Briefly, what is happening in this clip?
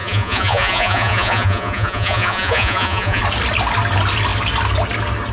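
Water running from a tap into a sink, the splashing swelling and easing as hands move under the stream.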